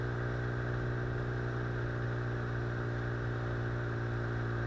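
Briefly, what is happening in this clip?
Outboard motor running steadily at cruising speed, pushing an inflatable boat upriver.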